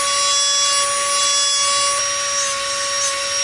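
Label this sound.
rotary tool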